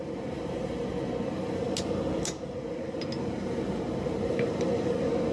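Two sharp hammer blows on a handled punch, a second or so half a second apart about two seconds in, driving a hole through the hot steel of a cleaver blade on the anvil. A few lighter metal clinks follow over a steady hum.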